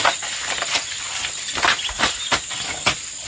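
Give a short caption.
Insects shrilling in a steady, high continuous tone.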